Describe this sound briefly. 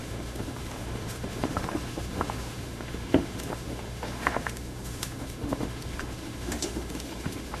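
Saucepan of water with chicken pieces at a rolling boil.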